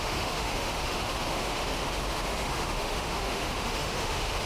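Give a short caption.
Steady, loud rushing of a waterfall up close, with heavy spray and a deep rumble on the microphone.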